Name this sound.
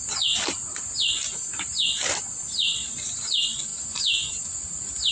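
bird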